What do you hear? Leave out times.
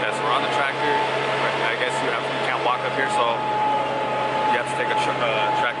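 Tractor engine running at a steady speed while towing a hayride wagon.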